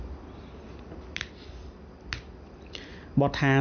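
Two short, sharp clicks about a second apart over quiet room tone, then a man's voice starts speaking near the end.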